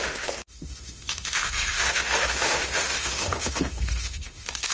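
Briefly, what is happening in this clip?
Blocks of gym chalk (magnesium carbonate) being crushed and crumbled by hand into powder: dense, grainy crunching and crackling, cutting out abruptly for a moment several times.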